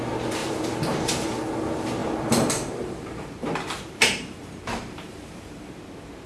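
Front-loading tumble dryer running with a steady hum that stops about two and a half seconds in. A few clicks follow, then one sharp, loud click as its door latch is pulled open.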